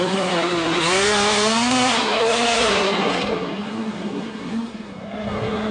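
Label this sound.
car exhaust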